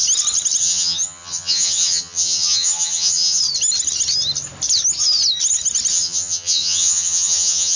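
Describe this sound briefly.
Dense chattering of many small songbirds, rapid high chirps overlapping without a break: a bird-lure recording of the kind hunters play to draw small birds in.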